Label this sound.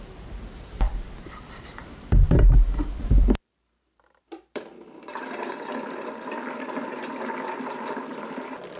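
blender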